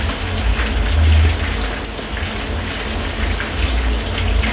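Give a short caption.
Fish frying in a pot of hot oil: a steady sizzling hiss, with a low rumble underneath.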